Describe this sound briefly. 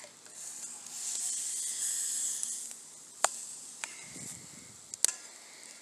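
Fish fillet frying in a stainless steel camp pan over a campfire.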